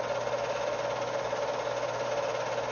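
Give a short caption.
Film projector running: a steady, even mechanical clatter with a constant hum that does not change.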